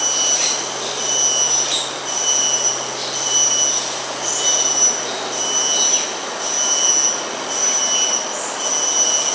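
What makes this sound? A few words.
cicada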